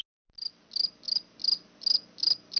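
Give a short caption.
Insects chirping.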